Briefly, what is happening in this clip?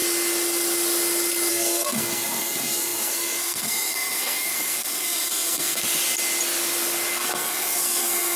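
Vacuum cleaner running steadily with a constant hum and high whine as its hose nozzle is worked over a cat's fur.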